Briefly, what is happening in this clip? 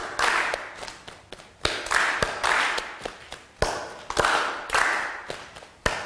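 Hands clapping a repeating minimalist rhythm of quarters and eighths in two parts, one part clapping every fourth beat a little short so that it gradually drifts ahead of the other, phase-style.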